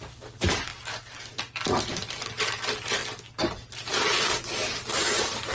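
Clear plastic sleeve rustling and crinkling as a rolled diamond painting canvas is worked back into it, in a string of rubbing swishes.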